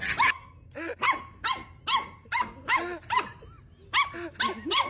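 A puppy barking at a play-partner in a steady string of short, high yaps, about two to three a second. A fast clatter of short sounds comes first, in the opening second.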